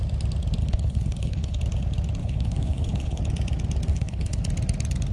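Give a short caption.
Harley-Davidson Road King's V-twin engine running at low revs with an even low pulsing as the bike rolls slowly across a paved lot.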